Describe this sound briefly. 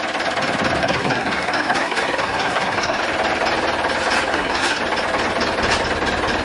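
Massey Ferguson tractor's diesel engine running steadily with a fast, even clatter.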